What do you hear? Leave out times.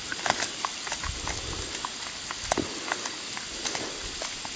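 Water spraying under pressure from a leaking bore pipe, a steady hiss, with scattered sharp clicks as a puppy jumps and plays in the spray.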